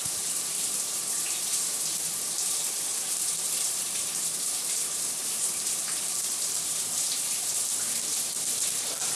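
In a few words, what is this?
shower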